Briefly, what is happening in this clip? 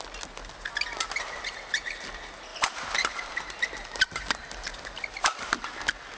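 Badminton doubles rally: rackets striking the feathered shuttlecock in a quick, irregular exchange of sharp hits, with court shoes squeaking on the court mat as the players move.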